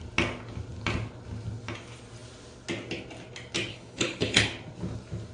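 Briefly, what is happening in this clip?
Scattered small metallic clicks and taps from a wobbly door lever handle: a screwdriver working the set screw in its rosette, and the handle being moved by hand.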